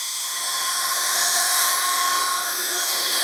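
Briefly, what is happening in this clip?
A turning gouge cutting a spinning wood blank on a lathe: a hissing scrape in a quick run of short passes.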